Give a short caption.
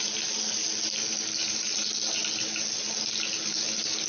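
Chopped garlic and green chillies sizzling steadily in hot desi ghee in a wok.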